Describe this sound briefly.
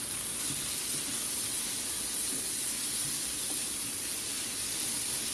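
Beef strips and sliced mushrooms sizzling steadily in a nonstick frying pan while a silicone spatula stirs them, with a couple of light knocks of the spatula against the pan.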